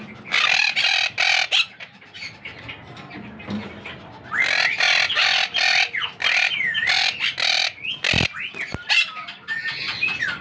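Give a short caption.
Parrot chicks in a clay pot nest calling in harsh, rapid bursts, with quieter calls between them.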